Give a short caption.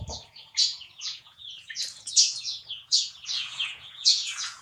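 Small birds chirping: a faint, rapid run of short, high chirps.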